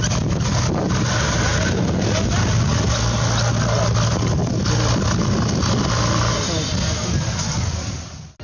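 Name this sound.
jeep engine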